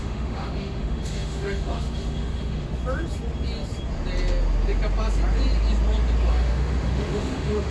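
Cabin of a moving Transmilenio bus: a steady low engine and road rumble that grows louder about halfway through, with faint voices in the background.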